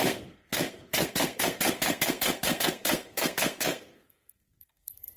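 FK BRNO Field Pistol in 7.5 FK firing a rapid string of about fifteen shots: one shot, a short pause, then shots at about four to five a second, stopping about four seconds in.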